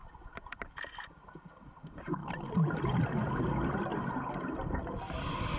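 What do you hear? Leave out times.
Scuba diver breathing through a regulator underwater: long gurgling rushes of exhaled bubbles.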